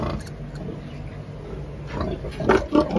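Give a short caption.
Pigs grunting: scattered short grunts over a low steady hum.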